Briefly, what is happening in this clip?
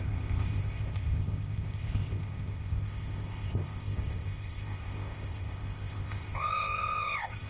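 Tractor engine running steadily as it tows a boat used as a sled over snow.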